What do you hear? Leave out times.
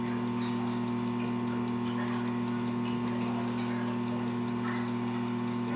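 Steady electrical hum of mechanical-room equipment, made of a few fixed pitched tones, with faint regular ticking over it.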